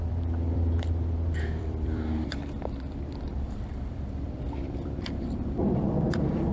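Steady low hum of a distant motor; its pitch shifts about two and a half seconds in and it grows louder near the end. A few sharp clicks sound over it.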